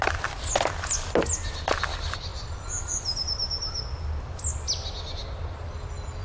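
Woodland songbirds calling: high, quickly falling chirps and a short trill of repeated notes. In the first two and a half seconds there are four sharp knocks about half a second apart, the loudest sounds here. A faint low rumble runs underneath.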